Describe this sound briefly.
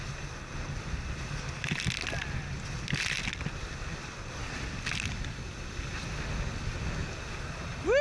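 Wind buffeting the microphone and water rushing along the hulls of a Prindle 18-2 catamaran sailing fast.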